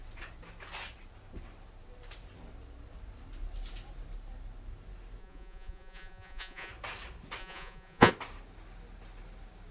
inside cologne's most famous art book store in the morning time
soundmap nrw - social ambiences and topographic field recordings